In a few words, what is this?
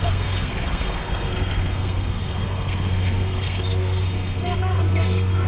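traffic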